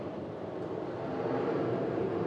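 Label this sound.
jet engine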